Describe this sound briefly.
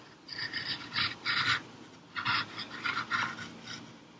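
Wooden pencil drawing on paper.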